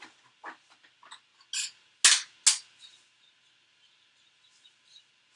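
A series of sharp clicks and knocks from someone rummaging through craft supplies, with the two loudest about two and two and a half seconds in.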